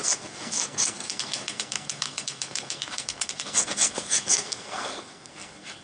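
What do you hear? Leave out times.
Scissors snipping through hair, one sharp snip after another.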